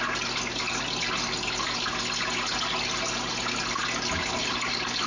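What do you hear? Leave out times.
Water trickling and splashing steadily as it circulates through an overflow aquarium, with a low steady hum underneath.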